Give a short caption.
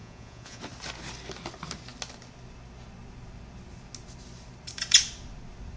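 Small clicks and rattles of objects being handled on a counter.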